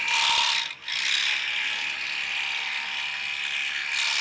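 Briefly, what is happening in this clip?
Electric twin-needle, two-thread bag closer sewing machine chain-stitching across the tops of woven sacks.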